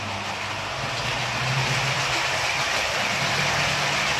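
Model train running along the layout track: a steady hum from the locomotive with the rolling noise of wheels on rail.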